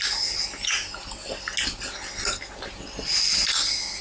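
Close-up mouth sounds of a person chewing a sour chewy sweet: soft wet smacks and clicks every half second or so, with a brief breathy hiss about three seconds in.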